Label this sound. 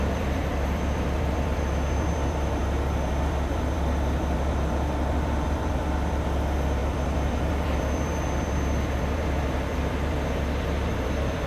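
engine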